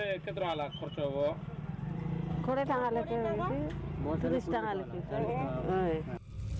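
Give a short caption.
A woman speaking in short phrases over a steady low background hum.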